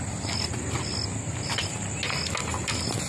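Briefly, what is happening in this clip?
Insects shrilling in a steady high drone.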